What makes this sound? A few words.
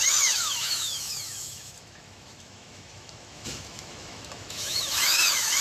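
electric drill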